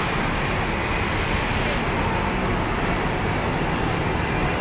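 An Alexander Dennis Enviro500 double-decker bus driving past at close range, mixed into steady street traffic noise.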